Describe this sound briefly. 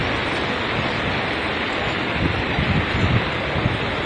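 Outdoor riverside ambience.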